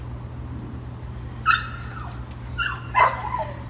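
A dog giving three short, high-pitched calls that drop in pitch: one about two seconds in and two close together near the end, the last the loudest.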